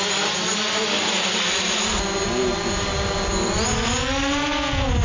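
DJI Mavic quadcopter drone's propellers whining in flight. The whine holds steady at first, then its pitch wavers, rises and falls again as the drone manoeuvres.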